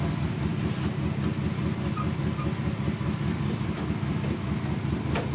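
Chrysler 383 big-block V8 idling steadily; the engine is somewhat worn and has an exhaust leak where the pipe leaves the rotted-out muffler.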